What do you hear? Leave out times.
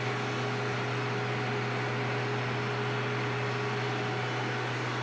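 Greaves Cotton 500 kVA 12-cylinder diesel generator set running at steady speed: a loud, unbroken engine drone over a deep steady hum.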